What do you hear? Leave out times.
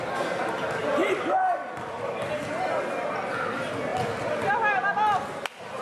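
Basketball dribbled on a hardwood gym floor during play, with voices of players and onlookers echoing around a large gymnasium.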